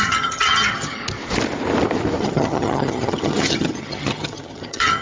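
Pieces of charcoal knocking and clattering onto the steel floor of a sheet-metal smoker firebox, each knock ringing briefly. There is a burst of clatter just after the start and another near the end, with rustling from the paper charcoal bag in between.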